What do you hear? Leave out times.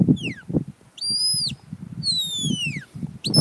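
Shepherd's whistle commands to a working sheepdog: three high held notes that rise, hold and drop, with a long falling glide between each, over low, uneven rumbling.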